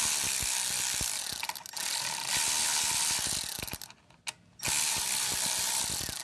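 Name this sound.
electric ratchet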